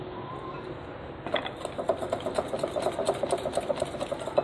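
Wire whisk beating softened butter in a glass bowl, the wires clicking rapidly and evenly against the glass from about one and a half seconds in until just before the end.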